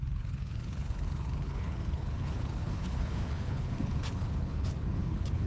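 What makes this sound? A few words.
vehicle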